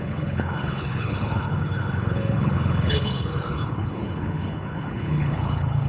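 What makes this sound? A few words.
traffic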